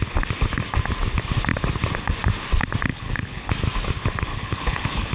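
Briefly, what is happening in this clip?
Windsurf board planing over choppy water: a steady rush of water and wind, broken by rapid, irregular slaps of the hull on the chop.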